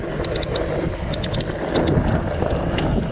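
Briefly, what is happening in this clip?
Mountain bike ridden over rocky singletrack: tyres rolling over dirt and rock, with the bike rattling and clicking.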